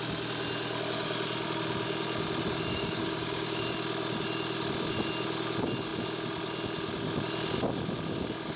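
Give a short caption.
Toyota 2.4-litre four-cylinder turbo diesel running steadily, heard close up under the open bonnet.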